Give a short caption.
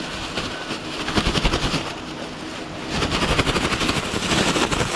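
Thin plastic bag crinkling as it is shaken hard close to the microphone, mixing bread bait inside.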